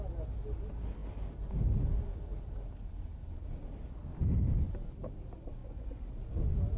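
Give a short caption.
Low rumbling gusts of wind on the microphone, with a couple of sharp plastic clicks from air filter parts being handled and fitted on a scooter.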